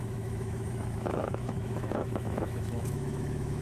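Boat's outboard motor running steadily at a constant low pitch, with a few short noises over it about a second in and again just past two seconds.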